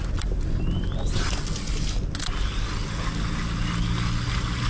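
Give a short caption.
Steady outdoor hiss of wind and moving water, broken by three sharp clicks.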